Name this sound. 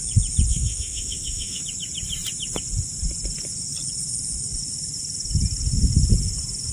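insects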